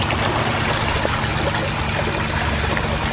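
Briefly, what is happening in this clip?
Water running steadily through a carved stone fountain, trickling and spilling over a stone lip into the basin below.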